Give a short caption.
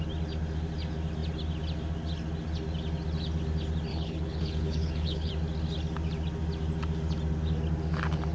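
A vehicle engine idling steadily, a constant low hum, with small birds chirping over it.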